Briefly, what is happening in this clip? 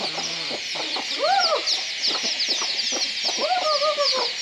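Chickens clucking.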